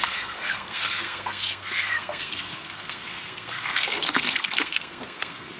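Water splashing and dripping as a hooked fish is drawn into a landing net and the net is lifted out of the water. There is a louder rush of water about three and a half seconds in.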